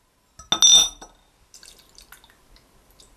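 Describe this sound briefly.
A run of small workshop sounds: a spray hissing in four loud bursts.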